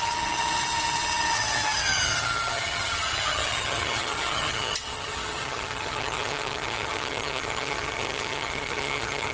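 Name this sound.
crane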